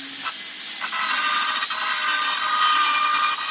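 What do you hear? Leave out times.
An angle grinder grinding rusted steel on a car's wheel-arch lip.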